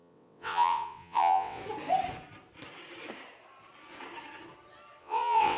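A baby laughing in short bursts, starting about a second in, with another loud burst of laughter near the end.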